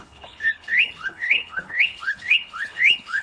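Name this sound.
bird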